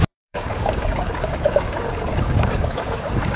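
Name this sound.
stream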